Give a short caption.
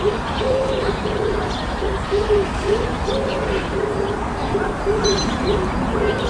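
A dove cooing.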